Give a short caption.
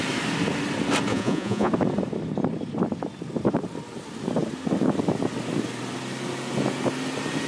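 Jeep driving slowly over loose sandy dirt: the engine runs with a low steady hum under irregular crackling from the tyres on the ground, and wind buffets the microphone in gusts.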